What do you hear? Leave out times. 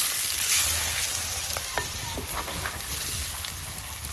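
Prawns frying in masala in a pan, sizzling steadily while a spatula stirs, scraping and clinking against the pan.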